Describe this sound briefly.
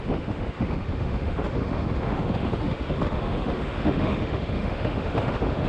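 Wind rushing and buffeting over the microphone of a moving motorcycle: a loud, steady, rumbling rush.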